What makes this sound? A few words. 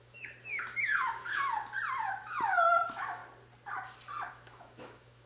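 puppy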